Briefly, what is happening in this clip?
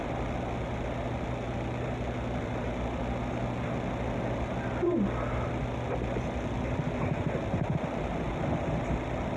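Steady low hum of room noise.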